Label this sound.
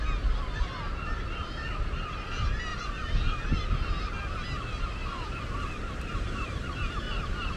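seabirds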